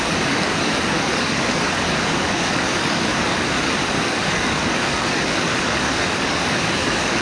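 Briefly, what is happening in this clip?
River water rushing steadily, an even hiss with no distinct splashes or other events.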